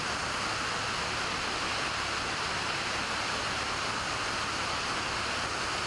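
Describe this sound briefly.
Single-engine propeller airplane in cruise flight: the piston engine and propeller drone steadily and loudly under a constant rushing noise, with no change in power.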